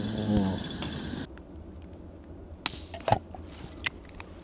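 Gas-canister lantern burning with a steady hiss, cut off suddenly a little under one and a half seconds in. After that, a few sharp clicks over faint background.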